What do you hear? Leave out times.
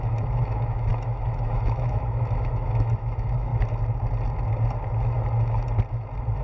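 Wind rumble and ride vibration picked up by a handlebar-mounted GoPro Hero 4 on a moving bicycle: a steady low rumble, with frequent small clicks and knocks as the bike rolls over the concrete path.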